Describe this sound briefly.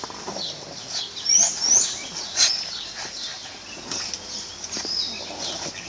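Two Boston terriers play-fighting mouth to mouth, with irregular scuffles and short knocks all through, and short high rising chirps a few times.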